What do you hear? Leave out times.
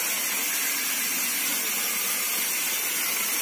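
Large 24-inch band saw (araa machine) running and ripping a timber plank lengthwise: a steady, loud hissing whir of the blade through the wood.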